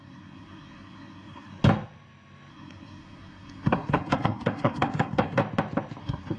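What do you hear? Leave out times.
Cleaver on a thick wooden chopping board.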